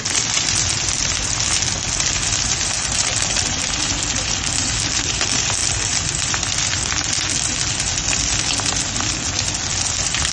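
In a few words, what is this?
frying pan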